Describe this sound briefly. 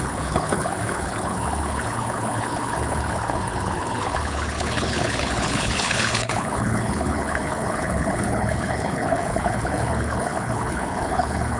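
Small forest stream trickling and splashing steadily over rocks.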